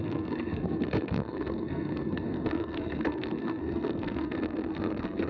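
Wheels rolling fast over a bumpy dirt trail: a steady rolling rumble with wind on the microphone, broken by sharp knocks and rattles from bumps, two close together about half a second in and another about two and a half seconds in.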